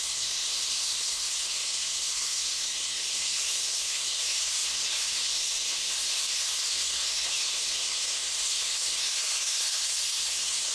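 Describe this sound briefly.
Flour-coated chicken strips deep-frying in vegetable oil in a Dutch oven.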